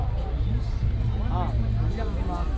南大路觀光夜市, Hsinchu City - walking through the night market
Walking through the night market, Traffic sound